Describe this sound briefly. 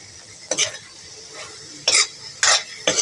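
Metal spatula scraping and knocking against a metal kadai while stirring chunks of carrot, beetroot, potato and peas. The strokes come at irregular intervals.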